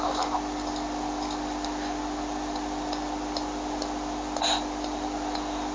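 A baby's soft, scattered hand claps, heard as a few faint ticks over a steady low hum.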